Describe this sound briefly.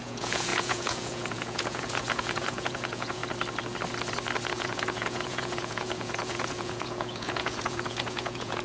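Milk poured from a paper carton into a metal saucepan, a steady pour over a low, even hum.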